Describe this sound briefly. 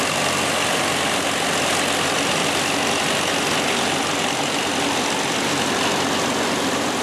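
Vintage farm tractors with mounted corn pickers harvesting standing corn: a steady engine drone under load mixed with the noise of the pickers working.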